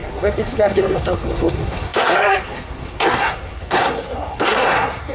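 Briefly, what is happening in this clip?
Hand weapons striking shields and each other in mock medieval combat: about ten sharp, irregular blows, with some voices between them.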